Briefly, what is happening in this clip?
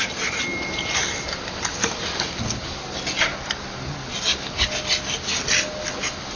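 Large knife scraping and slicing along skinned fish fillets on a wooden cutting board.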